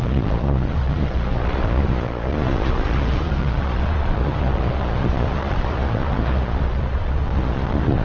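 Wind buffeting the microphone over breaking surf: a loud, steady rushing noise.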